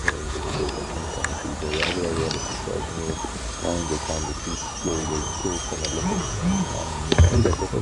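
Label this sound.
bush ambience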